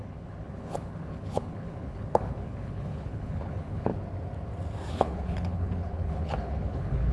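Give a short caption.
Chef's knife cutting green apple on a plastic cutting board.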